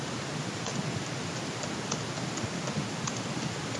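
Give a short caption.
Typing on a computer keyboard: scattered keystroke clicks at an uneven pace, a handful standing out louder than the rest, over a steady hiss.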